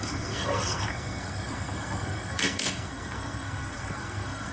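Two sharp knocks of a metal spoon against a cooking pot, a fraction of a second apart about halfway through, over a steady low hum.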